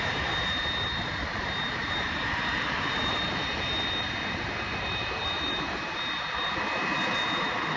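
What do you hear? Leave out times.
Jet aircraft engines running while the aircraft taxis: a steady high whine over a loud rushing noise.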